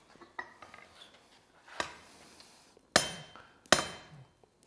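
Blacksmith's hammer striking a red-hot steel bar on an anvil: two blows about three and four seconds in, each with a short ring. Before them come a few light knocks and a sharp clink.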